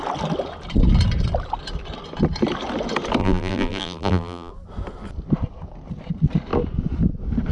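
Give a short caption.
Shallow seawater sloshing and splashing in uneven surges as someone wades through it working a long-handled crab rake, with wind rumbling on the microphone.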